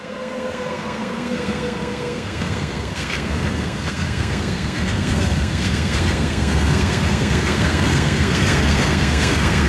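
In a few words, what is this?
freight train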